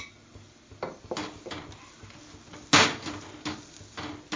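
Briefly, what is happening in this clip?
Oiled chapati sizzling on a hot tawa while a flat spatula presses and scrapes it against the griddle so it puffs.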